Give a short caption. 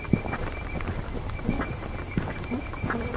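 Footsteps walking at an even pace on an asphalt road, as soft irregular scuffs and taps. Insects chirp and trill steadily in the background.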